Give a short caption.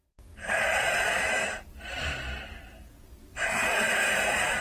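Heavy, deep breathing close to the microphone: three slow in-and-out breaths, each breath a loud rush of air.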